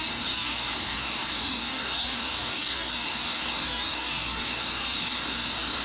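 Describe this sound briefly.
1942 Cincinnati tool and cutter grinder running steadily, its wheel grinding the point of a carbide drill bit.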